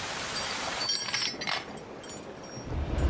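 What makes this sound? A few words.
sliding door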